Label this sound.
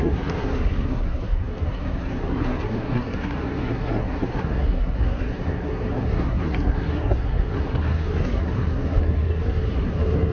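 jet ski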